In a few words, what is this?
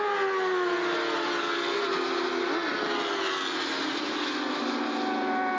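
motorcycle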